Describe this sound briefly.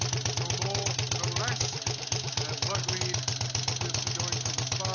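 Triumph Tiger Cub's single-cylinder four-stroke engine idling with a fast, even beat, running with no battery, its electrics fed straight from the alternator through a regulator/rectifier.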